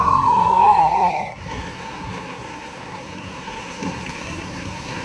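A single siren-like tone sliding down in pitch for under two seconds, cut off abruptly, then the steady low rumble of World War II army jeeps driving slowly past.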